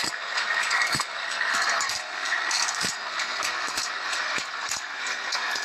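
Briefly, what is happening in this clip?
Bandsaw blade sharpening machine running, its abrasive wheel grinding the teeth of the blade with a steady grinding noise. Frequent sharp clicks and knocks come from the mechanism as it steps the blade along tooth by tooth.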